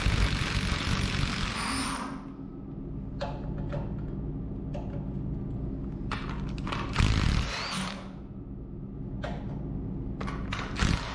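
Cordless impact wrench hammering as it backs out the cover-plate bolts of a dry pipe sprinkler valve, opening the valve to reset it after a trip. It runs in three spells: a long one at the start, another in the middle and a few short bursts near the end.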